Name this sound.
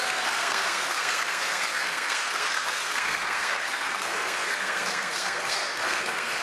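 applause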